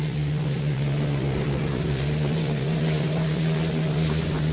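Jet ski engine running loud and steady at speed, holding one even note, with water rushing and spraying past the hull.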